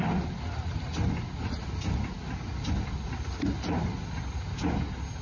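Tow truck engine running steadily as a low rumble, with about seven sharp knocks at irregular intervals, the loudest in the first second.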